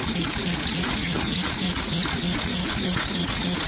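1930s SYOKI 3.5 hp stationary oil engine running at a steady pace, with a low, regular beat and fast, even clicking from its valve and trip-lever linkage.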